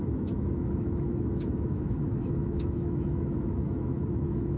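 Cabin noise of a Boeing 737 MAX with its CFM LEAP-1B jet engines running: a steady low rumble with a held hum. Faint short high clicks come about once a second.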